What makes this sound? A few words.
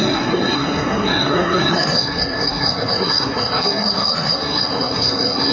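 cricket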